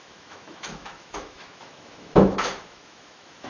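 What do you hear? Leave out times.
Footsteps and light knocks.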